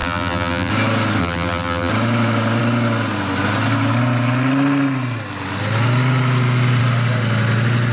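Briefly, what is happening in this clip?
Lamborghini Gallardo's V10 idling.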